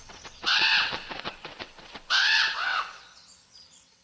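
A crow cawing twice, the calls about a second and a half apart.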